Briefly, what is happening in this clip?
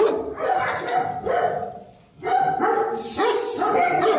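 Large dogs barking in a loud, continuous run of pitched barks.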